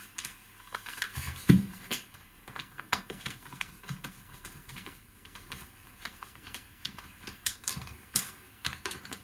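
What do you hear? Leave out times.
A hand screwdriver undoing the screws that hold the battery pack on a Dyson V7 cordless vacuum: irregular light clicks and taps of the driver and the plastic casing.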